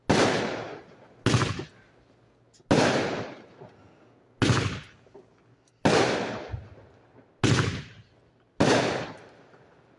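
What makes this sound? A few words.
fireworks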